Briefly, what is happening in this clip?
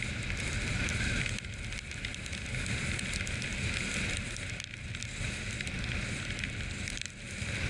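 Quad bike engine running as the ATV is ridden across snow, a low rumble under a constant crackling hiss.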